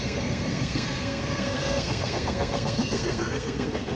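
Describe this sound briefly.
Empty freight well cars rolling past at speed: a steady rumble of steel wheels on rail with a faint, wavering high wheel squeal.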